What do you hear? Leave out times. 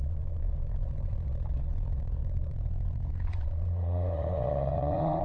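BMW 640i's turbocharged straight-six heard at the tailpipe through an M Performance exhaust.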